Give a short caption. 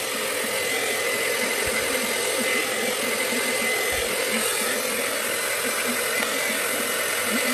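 Handheld hair dryer running steadily: a loud, even rush of air with a constant high-pitched motor whine.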